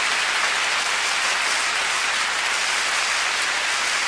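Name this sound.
audience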